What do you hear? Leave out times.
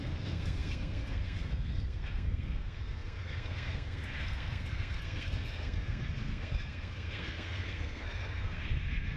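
Amtrak GE Genesis diesel locomotive sounding its horn for a grade crossing.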